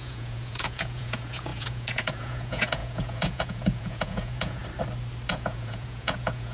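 Low-tack masking tape being peeled off a card panel and a fresh strip pressed and smoothed down by hand, giving faint, irregular light clicks and taps of paper and tape.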